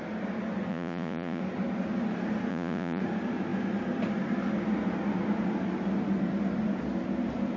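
A steady low hum, gradually getting louder.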